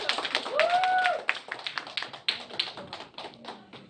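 Scattered hand clapping from a small audience. It is dense at first and thins out over the few seconds, with one short vocal call about a second in.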